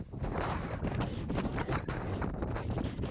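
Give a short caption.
Wind buffeting the microphone on an exposed snowy mountain ridge: a loud, gusty rumble.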